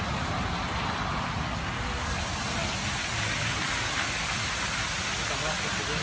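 Leisuwash 360 touchless car wash machine spraying the car through its high-pressure nozzles: a steady hiss of spray over a low machine rumble. About one and a half seconds in it turns brighter and hissier as the foam spraying begins.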